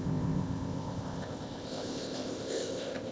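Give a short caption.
JCB 3DX backhoe loader's diesel engine running steadily while the backhoe arm digs earth, its note shifting a little now and then as the hydraulics take load.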